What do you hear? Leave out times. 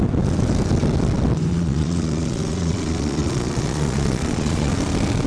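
A car engine running and revving.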